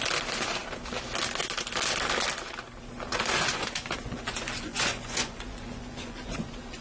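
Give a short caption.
Plastic bag of shredded cheddar cheese crinkling and rustling in bursts as the cheese is shaken out of it.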